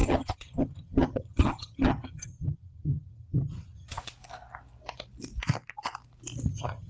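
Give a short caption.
Close-miked eating of spicy Chinese mala snacks: biting and chewing with many sharp, wet mouth clicks and crunches, in irregular bursts with a few short pauses.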